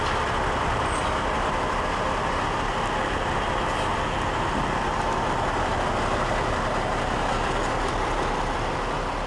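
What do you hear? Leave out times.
Diesel semi-truck hauling a trailer of tower crane sections drives slowly past close by, its engine running steadily.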